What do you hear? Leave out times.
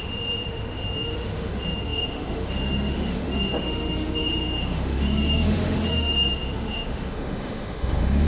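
LPG-powered STILL forklift engine running and revving as it lifts a pallet off a truck and backs away.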